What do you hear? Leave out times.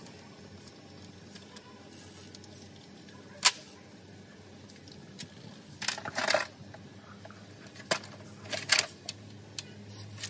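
Metal clinks and knocks of tools, bolts and parts handled on a cast aluminium drivetrain housing in a metal drain pan.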